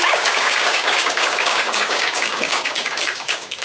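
Audience applauding: a dense, steady patter of many hands clapping that stops near the end.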